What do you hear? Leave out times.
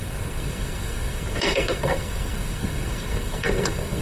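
Mostly near silence, broken by small sharp metallic clicks.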